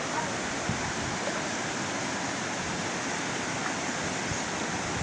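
Steady rushing of flowing floodwater, an even hiss with no breaks.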